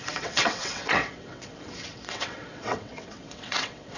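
A few separate clanks and scrapes of heavy steel tools being handled, the sharpest about a second in: a pipe being fitted over a large crescent wrench's handle as a cheater bar to break loose a stuck nut.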